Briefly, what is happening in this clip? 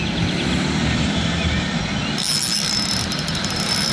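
Low, steady outdoor background on open water.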